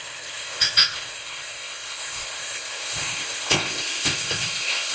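Onions, spices and ginger-garlic frying in oil in a stainless steel pot, sizzling steadily. A steel ladle clinks against the pot about a second in, then stirs the mix with scraping and knocks in the second half.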